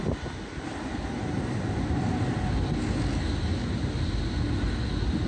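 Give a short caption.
Trains passing close by, wheels clattering over the rails.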